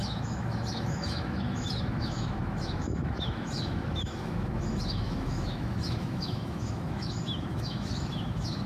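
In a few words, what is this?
bird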